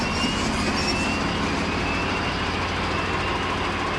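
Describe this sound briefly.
Heavy diesel engine idling steadily.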